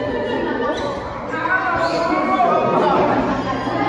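Indistinct chatter of several people talking at once in a large indoor room.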